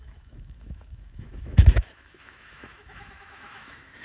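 Low rumbling handling noise on a phone microphone, broken by one loud thump about two seconds in, then a quieter hiss.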